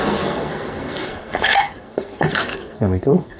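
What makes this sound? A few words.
table saw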